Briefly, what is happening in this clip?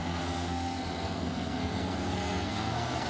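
Citroën 2CV autocross cars' small air-cooled flat-twin engines running hard at high revs, several at once. Their pitch rises and falls as the cars accelerate, lift off and go past.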